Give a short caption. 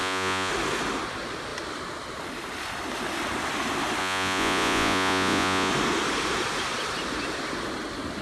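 Small waves breaking and washing up a sandy beach.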